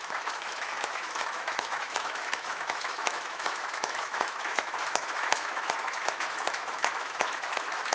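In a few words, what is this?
applause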